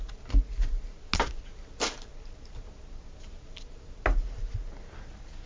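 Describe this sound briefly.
Trading cards being handled on a table.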